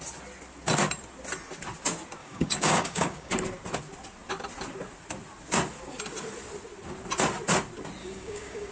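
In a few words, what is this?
metal clanking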